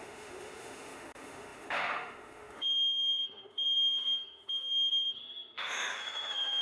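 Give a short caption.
Butter-and-sugar caramel sizzling in a frying pan.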